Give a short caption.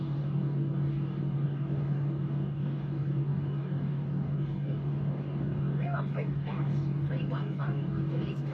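Airbus A319 cabin noise with the jet engines idling.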